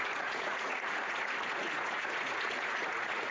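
An audience applauding: many hands clapping together, loud and steady.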